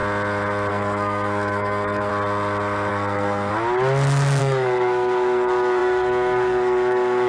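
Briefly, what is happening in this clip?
Bixler 2 RC glider's brushless electric motor and pusher propeller, heard from a camera on board with wind rush over the airframe.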